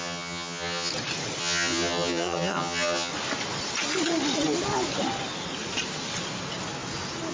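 Two short bouts of wavering, pitch-bending vocal sounds, about one and a half and three and a half seconds in, with a few sharp clicks among them, over faint outdoor background noise.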